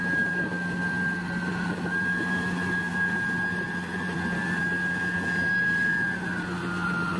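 Hyundai Robex 80-7 excavator's diesel engine running steadily, with a steady high whine over it that dips slightly near the end.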